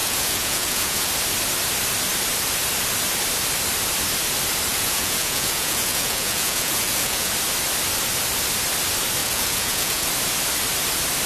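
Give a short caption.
Loud, steady white-noise static, a hiss heaviest in the treble, that never changes: raw computer data from a video file read back from a Mini DV tape as though it were sound.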